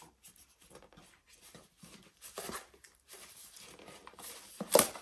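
Hands opening a small gift box: faint scattered rustling and scraping of the packaging, with one sharp, much louder sound near the end.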